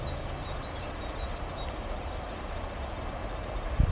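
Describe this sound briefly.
Outdoor background noise.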